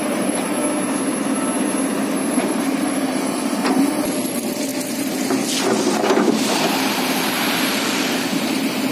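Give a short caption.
Hydraulic excavator's diesel engine running steadily under working load, with the hydraulics working the arm and bucket.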